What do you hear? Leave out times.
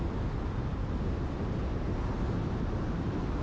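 Steady road noise from a car driving at speed on a country road: tyres rolling on tarmac and a low rush of wind buffeting the microphone.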